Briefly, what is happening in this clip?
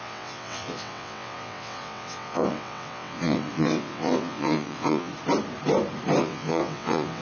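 A single knock.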